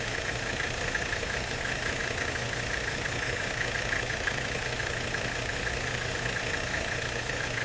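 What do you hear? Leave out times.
1983 Mercedes-Benz 300D's OM617 five-cylinder turbodiesel idling steadily, still cold after sitting overnight, running on B95 biodiesel.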